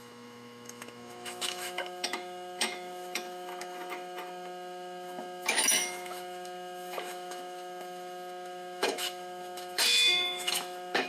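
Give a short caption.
Sharp metal-on-metal clangs at a steel bench vise, each ringing briefly.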